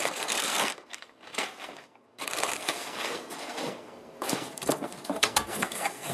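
Crumpled brown kraft packing paper rustling and crinkling as hands dig through it in a cardboard box. Near the end come a few sharp knocks and scrapes as cardboard boxes are handled.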